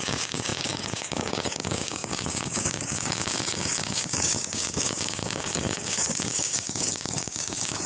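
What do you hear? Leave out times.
Stick-welding arc from a 2.6 mm E6013 electrode at 85 amps DCEP, crackling steadily while a bead is run.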